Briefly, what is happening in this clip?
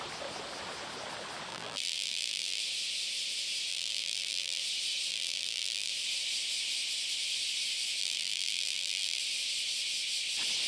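Steady outdoor ambience, a continuous hiss with no distinct events.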